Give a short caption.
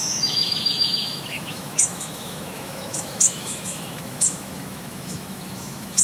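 Birds chirping.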